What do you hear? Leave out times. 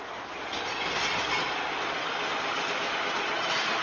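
A 1959 G&S Light Engineering diesel-mechanical miniature locomotive running into the platform with its coaches.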